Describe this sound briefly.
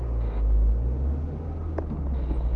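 Car engine and road rumble heard from inside the cabin.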